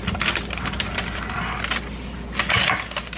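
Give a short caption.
Serrated bread knife sawing through a sponge cake roll on crinkly parchment paper: a run of crisp, scratchy crackles.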